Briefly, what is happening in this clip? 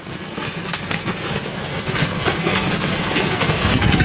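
A flock of vultures scuffling and flapping their wings over a carcass: many short scratchy flaps that build up and grow louder, over a low rumble.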